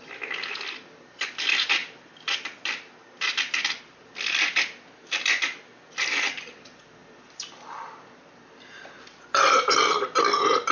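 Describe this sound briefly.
A woman gulping carbonated ginger ale from a can in a series of short swallows.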